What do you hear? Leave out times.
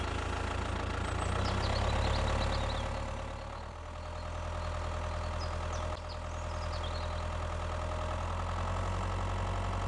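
Tractor engine running steadily at a low idle.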